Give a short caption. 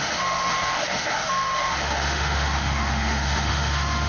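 Cat excavator's motion alarm beeping over and over while its diesel engine runs.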